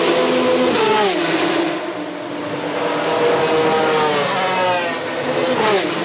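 A string of open-wheel single-seater race cars passing one after another at speed, loud, each engine note falling sharply in pitch as the car goes by.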